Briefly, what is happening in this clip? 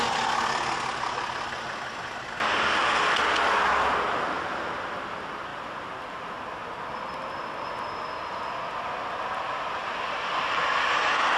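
Street traffic.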